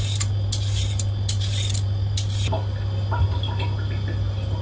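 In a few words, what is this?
vegetable peeler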